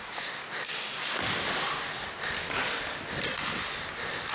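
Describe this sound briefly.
Inline hockey skate wheels rolling and scraping on the rink floor, broken by a dozen or so sharp clacks of sticks and puck during roller hockey play.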